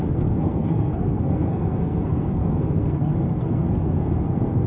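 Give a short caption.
Steady low roar of cabin noise aboard a Boeing 787 airliner in flight: engine and airflow noise heard from a passenger seat.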